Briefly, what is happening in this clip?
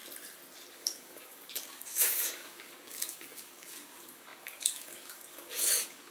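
Close-up eating sounds: wet chewing and lip smacks as two people eat rice and curry with their hands, with fingers squelching the rice on the plates. Irregular short clicks and smacks.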